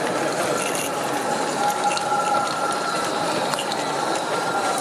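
Live-steam model locomotive running on its track: a rapid, ratchet-like mechanical clatter from its motion and wheels, with a hiss of steam.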